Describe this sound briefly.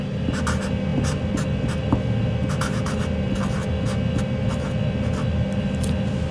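Felt-tip marker writing a word on paper: a string of short, irregular pen strokes.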